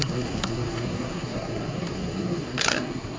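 Steady car cabin noise: a low engine and ventilation hum heard from inside the car, with a few faint handling clicks and a short burst of hiss about two and a half seconds in.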